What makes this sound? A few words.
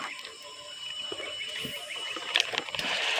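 fishing reel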